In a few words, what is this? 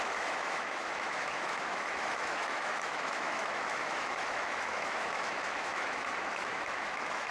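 applause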